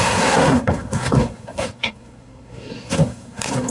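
Flaps of an old cardboard box being pulled open and handled: a scraping rustle at first, a few dull knocks, then a short pause and more light knocks near the end.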